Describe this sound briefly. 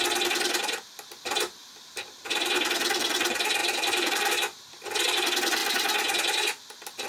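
Steel thread restoring file rasping back and forth over a rusty steel stud's damaged threads, recutting them. The filing comes in four long spells with short pauses between, plus one brief scrape in the first pause.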